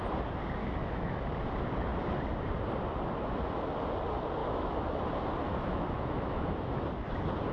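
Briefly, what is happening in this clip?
Loud, steady rush of wind buffeting an action camera's microphone as a tandem paraglider flies through the air.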